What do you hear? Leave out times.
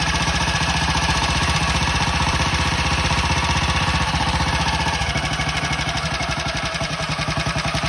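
Custom 611cc BSA Gold Star single-cylinder motorcycle engine idling with an even, rapid beat shortly after a cold start.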